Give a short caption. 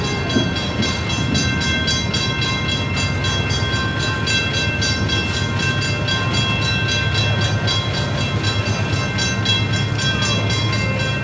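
Coal gondola cars of a heavy coal train rolling slowly past at a crawl, a steady rumble of steel wheels on rail.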